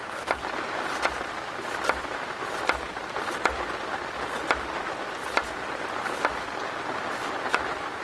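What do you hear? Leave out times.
Steady heavy rain falling.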